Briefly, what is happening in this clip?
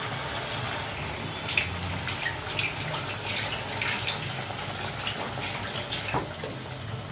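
Semolina, potato and carrot patty deep-frying in hot oil in an aluminium kadai: a steady sizzle with scattered pops and crackles.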